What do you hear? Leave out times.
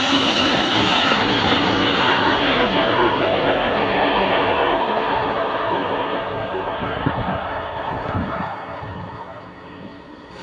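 Jet aircraft passing overhead.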